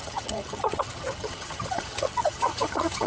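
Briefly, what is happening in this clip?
A flock of gamefowl chickens, asils and Liege fighters, clucking as they forage.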